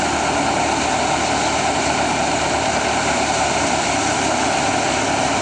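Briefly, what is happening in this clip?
Tractor-driven paddy thresher running steadily while threshing rice: the tractor engine's drone mixed with the noise of the spinning threshing drum as sheaves are fed through.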